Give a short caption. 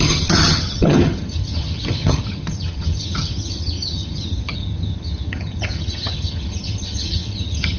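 Sharp metal taps and knocks of hand tools working on a small steel pistol frame: a few scattered knocks.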